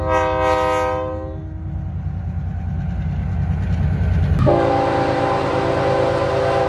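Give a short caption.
BNSF freight train's locomotive air horn sounding a series of long and short blasts, several notes at once, over the steady low rumble of the passing train.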